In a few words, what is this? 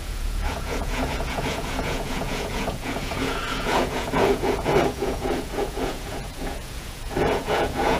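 lathe slide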